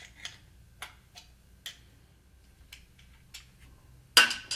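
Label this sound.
wrench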